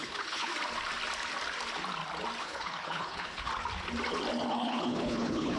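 Wall-hung toilet flushing: a sudden rush of water from the cistern through the bowl, running steadily and draining away freely, the sign that the blockage has been cleared.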